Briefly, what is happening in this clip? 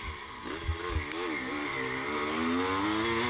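1978 Husqvarna CR390 two-stroke single revving hard under race load, its pitch climbing through the gears and dropping off repeatedly as the throttle is opened and closed. Several sharp knocks break in as the bike hits the rough track.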